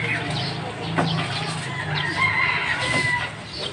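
A rooster crowing once, one held call of about a second and a half.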